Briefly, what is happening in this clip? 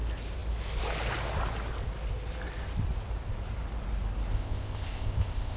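Mountain bike running fast downhill on a muddy dirt trail: a steady low rumble of tyres and wind buffeting the microphone.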